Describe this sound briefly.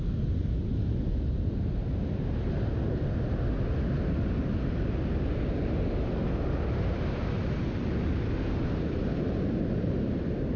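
Ocean surf breaking and washing up a sandy beach, a steady rush of noise, with wind buffeting the microphone.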